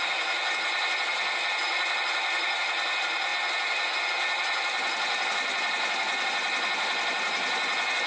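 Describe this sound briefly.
Sieg SC4 bench lathe starting up and running steadily, a dense whine of many tones, as it turns a boss on a mild steel bar.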